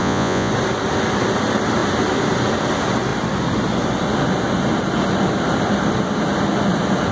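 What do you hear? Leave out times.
Steady rushing rumble of a subway train running along the track, heard from inside the passenger car.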